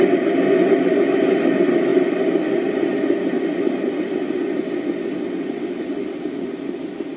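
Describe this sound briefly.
A rocket motor firing, heard from a camera mounted on the rocket: the noise starts suddenly at ignition and liftoff, runs loud and steady through the climb.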